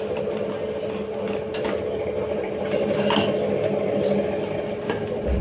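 A spoon stirring cake batter in a steel bowl, scraping round the sides with a few sharper clinks against the metal.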